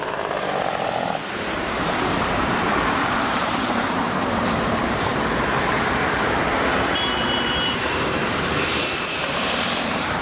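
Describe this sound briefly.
Road traffic passing close by: trucks and cars driving past with engine and tyre noise.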